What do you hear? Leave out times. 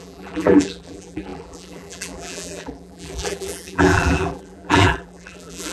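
Close-up eating sounds: hands mixing rice and food on plates, with chewing and mouth noises.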